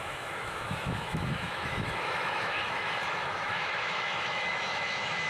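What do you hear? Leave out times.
Airbus A319's twin CFM56 turbofans passing low overhead on landing approach.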